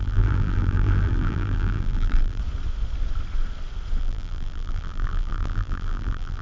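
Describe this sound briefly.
Wind buffeting the microphone in a fluctuating low rumble.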